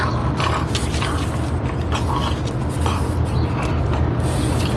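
A French bulldog gnawing on a hard chew stick: scattered small clicks and scrapes of teeth on the chew, over a low steady rumble.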